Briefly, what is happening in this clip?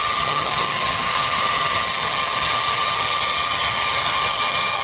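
Turbofan engines of a KC-10 Extender tri-jet tanker running at high power during its takeoff roll. A loud, steady roar carries steady high whining tones.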